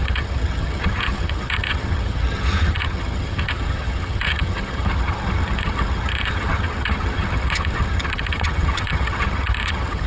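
Mountain bike rattling over a dirt trail: irregular clicks and rattles, thicker in the second half, over a steady low rumble of wind on the microphone.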